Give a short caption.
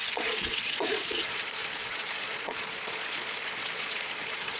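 A wide pan of chilli con carne sizzling and bubbling over an open fire: a steady hiss with frequent small pops.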